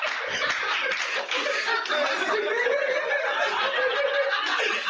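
Comedy club audience laughing together, a loud, continuous wave of laughter.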